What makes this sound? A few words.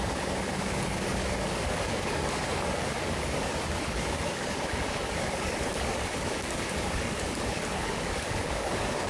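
rain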